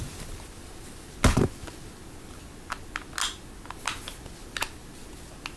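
Handling noise close to the microphone: one loud, sharp knock about a second in, then several lighter clicks and taps at irregular intervals.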